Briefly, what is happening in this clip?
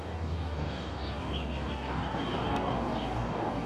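Steady low rumble of road traffic, with a small bird singing over it several times in quick runs of short, down-slurred chirps.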